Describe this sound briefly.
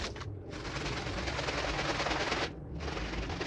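Rug-cleaning machinery running with a dense, rapid rattling, dropping out briefly a few times.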